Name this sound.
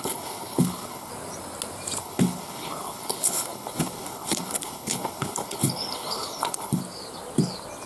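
high heels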